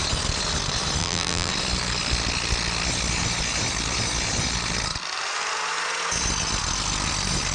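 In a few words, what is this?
angle grinder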